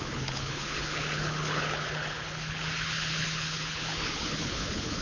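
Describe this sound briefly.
A steady engine hum over the wash of waves coming ashore.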